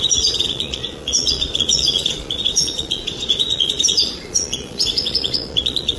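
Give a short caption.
Female European goldfinch twittering: fast runs of short, high chirps in two long bouts.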